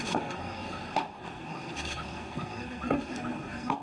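Four sharp hammer blows on a wooden block held against a metal brake-drum casting pattern, rapping the pattern in the sand-casting process. The first blow is lighter; the blows about a second in and near the end are the loudest.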